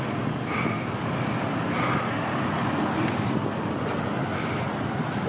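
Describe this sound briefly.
Steady road traffic noise with wind buffeting the microphone, and faint short sounds now and then.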